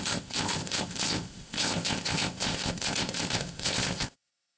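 Manual typewriter typing: rapid, irregular key clacks with a short pause about one and a half seconds in, cutting off abruptly about four seconds in.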